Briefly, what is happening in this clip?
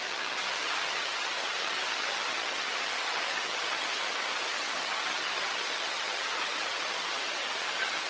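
The Foroglio waterfall making a steady, even rush of falling water.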